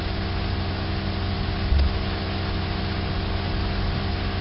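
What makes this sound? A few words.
machine hum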